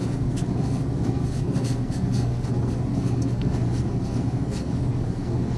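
A marker writing on a whiteboard: a run of short, irregular pen strokes over a steady low hum.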